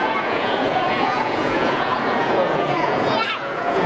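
Busy dining room full of overlapping voices, adults and children talking at once with no single voice standing out. About three and a half seconds in, one high voice briefly rises above the babble.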